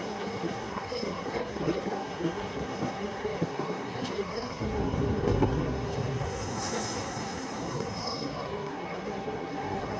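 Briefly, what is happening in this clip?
Freight train of bogie hopper wagons rolling steadily past, with wheels and bogies rumbling on the rails and brief high squeals from the wheels now and then.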